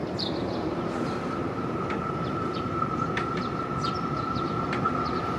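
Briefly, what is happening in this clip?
Birds chirping in short, falling calls over the low, steady rumble of an electric-locomotive freight train approaching in the distance.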